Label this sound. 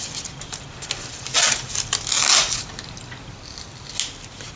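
masking tape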